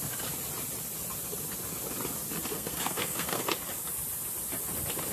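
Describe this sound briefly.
Miniature steam locomotive running along a small-gauge track, heard from the car behind it: a steady steam hiss over the rumble of the cars, with irregular sharp clicks from the wheels on the rail joints.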